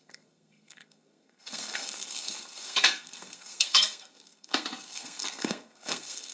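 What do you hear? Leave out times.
Plastic-wrapped metal shelf frames being handled and lifted out of a cardboard box: the plastic wrap crinkles and rustles in irregular stretches.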